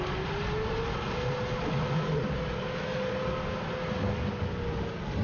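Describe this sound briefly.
A 4WD's engine working under load as it crawls through deep mud ruts.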